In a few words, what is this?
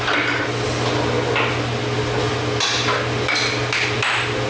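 air hockey table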